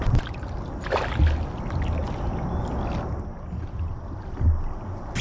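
A hooked smallmouth bass splashing at the surface beside a plastic fishing kayak as it is played in and lifted from the water, with scattered knocks of gear against the hull. The biggest splash comes near the end.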